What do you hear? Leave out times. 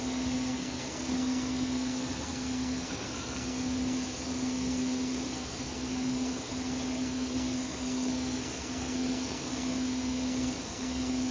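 Interior running noise of a Siemens S200 light rail car under way: a steady low hum over a rumbling rolling noise.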